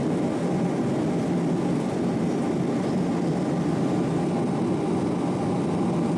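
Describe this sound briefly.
Steady cabin noise inside a Boeing 777-200ER in flight: the even rush of the engines and airflow over the fuselage, with a faint steady hum, unchanging throughout.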